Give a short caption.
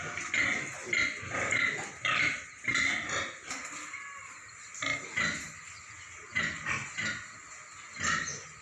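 A sow and her piglets calling in a pen, with many short grunts and squeals packed close together.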